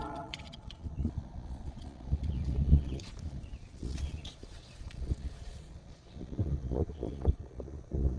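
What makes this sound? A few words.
train horn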